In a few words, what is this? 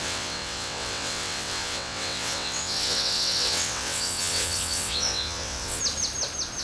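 birdsong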